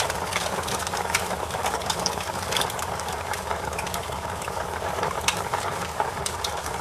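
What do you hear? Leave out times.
Fire crackling in a fireplace: irregular sharp pops and snaps over a steady hiss.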